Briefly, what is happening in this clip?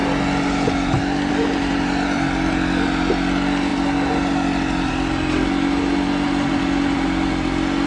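Small engine running steadily at a constant speed, an even hum that does not change.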